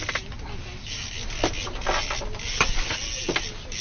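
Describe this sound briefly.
Fishing reel ratcheting and clicking while a hooked fish is played through the ice, in many quick clicks.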